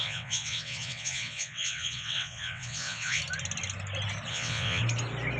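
A cage of lovebirds chattering: many short, high chirps and squeaky calls overlapping continuously. A low hum runs underneath and grows louder near the end.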